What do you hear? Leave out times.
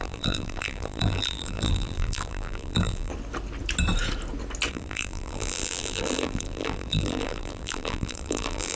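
Close-miked eating sounds: a fork clinking and scraping on a plate of noodles and fingers working rice on a steel platter, with many sharp irregular clinks and stretches of chewing.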